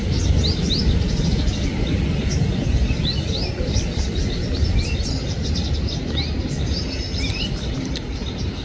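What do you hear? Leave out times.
Small birds chirping in the background: many short, high calls.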